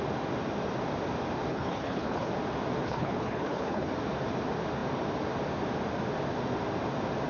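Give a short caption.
Steady rush of airflow and engine noise heard inside an Airbus A321's cockpit on final approach.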